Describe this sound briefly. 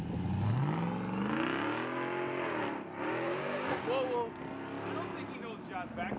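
Jeep Gladiator pickup's engine idling steadily.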